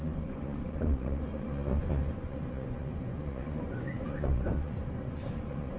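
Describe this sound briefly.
Alstom Citadis tram running on the Paris T3a line, heard on board: a steady low rumble from the wheels and running gear under a steady electric hum, with a few short knocks from the track.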